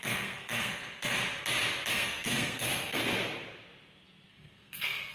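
Hammer blows on the wooden ceiling frame overhead: about nine sharp knocks, roughly two a second, then a pause and one more blow near the end.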